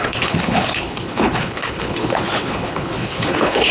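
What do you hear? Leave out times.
Scattered small clicks, taps and rustles of hands handling plastic toys and packaging, with no steady sound underneath.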